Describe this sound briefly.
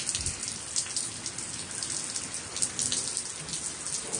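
Steady rain falling, with many close drops striking hard surfaces.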